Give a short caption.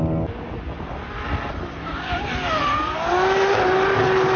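Drift cars on a race circuit.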